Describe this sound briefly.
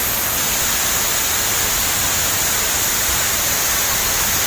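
Steady rush of falling water from a waterfall, an even noise with no breaks.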